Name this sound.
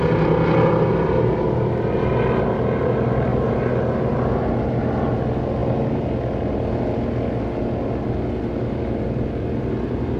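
motorboat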